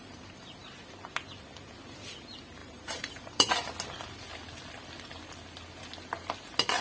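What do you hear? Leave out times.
Food frying with a faint sizzle in oil in a metal kadhai, stirred with a metal perforated skimmer spoon that scrapes and clinks sharply against the pan now and then.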